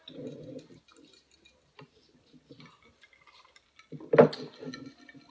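Light clicks and taps of spoons and glasses on a table, then a louder drinking sound about four seconds in as drinks are sipped from glasses.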